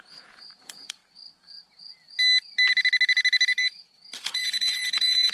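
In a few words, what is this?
metal detector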